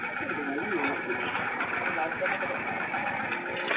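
Motorcycle engine idling, heard through a CCTV camera's narrow-band microphone, with people talking over it.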